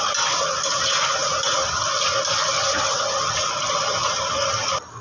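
Vegetables sizzling in hot oil in an aluminium pressure cooker while a spatula stirs them, with a few sharp scrapes against the pot. This is the sautéing stage of the vegetables. The sizzling cuts off suddenly near the end.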